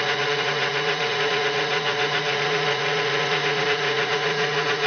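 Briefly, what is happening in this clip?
Mini CNC spindle driving a solid carbide single-flute bit through aluminium plate on a shallow pass: a steady pitched running sound with a fast, even pulsing of the cutting edge, going smoothly.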